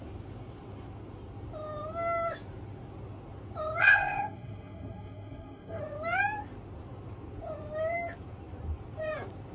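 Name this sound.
cat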